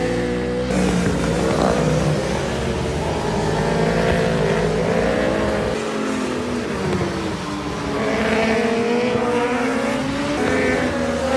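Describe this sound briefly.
Racing superbikes passing one after another through a run of bends, several engines overlapping. Their pitch rises and falls repeatedly as the riders accelerate and ease off.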